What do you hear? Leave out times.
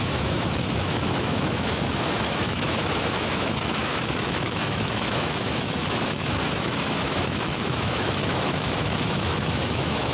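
Steady rush of wind over the microphone with the road noise of a motorcycle riding at highway speed.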